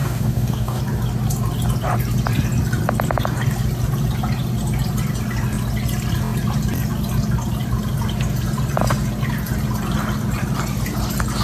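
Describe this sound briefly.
Aquarium filter and air bubbler running: water dripping and bubbling over a steady low hum, with scattered light clicks.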